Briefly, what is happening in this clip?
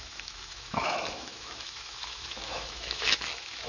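Spicy stir-fried pork and vegetables sizzling steadily on a hot grill pan, with frequent sharp crackles and pops of spitting fat and sauce.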